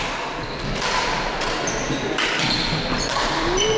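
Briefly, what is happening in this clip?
Badminton play on a wooden indoor court: sharp racket-on-shuttlecock hits and footfalls, with short high sneaker squeaks on the floor.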